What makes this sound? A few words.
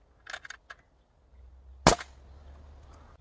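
nail gun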